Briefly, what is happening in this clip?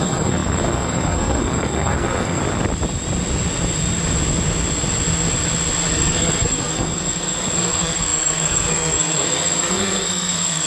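Octocopter's eight electric motors and propellers buzzing steadily, heard from a camera mounted on the craft, with a thin high whine above the buzz.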